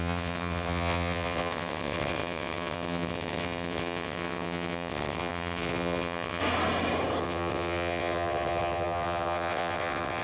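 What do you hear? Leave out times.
Agricultural crop-spraying airplane passing low overhead, its engine and propeller note dropping in pitch as it goes by.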